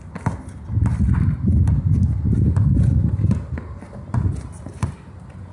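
Basketball bouncing on an asphalt court as it is dribbled, sharp thuds at uneven intervals, with players' footsteps.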